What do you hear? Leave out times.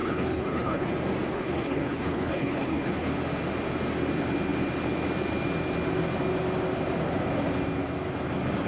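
Steady jet-engine roar of a four-engine Boeing 747-400D landing and rolling out on the runway.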